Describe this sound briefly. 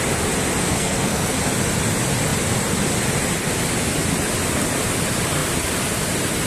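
Heavy monsoon rain making a steady, loud rushing hiss.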